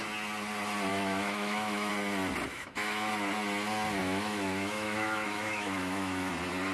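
An electric power tool's motor running in long stretches, its pitch wavering and dipping as it is loaded, with a brief stop about three seconds in.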